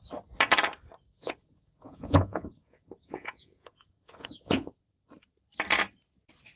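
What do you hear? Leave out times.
Brass key being pushed into and turned in a handmade steel padlock: irregular sharp metal clicks and short scrapes.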